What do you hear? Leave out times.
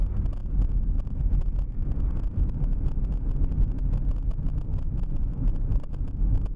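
Car driving in traffic, heard from a dashcam inside the cabin: a loud, steady low rumble of road and engine noise with some wind noise.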